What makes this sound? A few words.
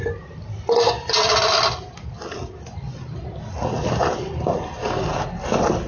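steel bowl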